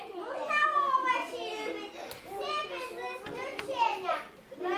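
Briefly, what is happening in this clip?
Young children's high voices talking, going on almost without pause.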